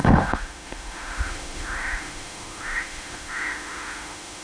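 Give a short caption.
Crows cawing, many short calls one after another, over a low rumble, with a few sharp knocks.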